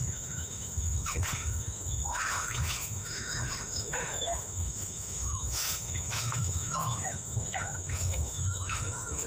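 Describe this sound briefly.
Insects trilling steadily at a high pitch, with scattered faint rustles and clicks of someone handling things in the grass and water at the edge of a pond.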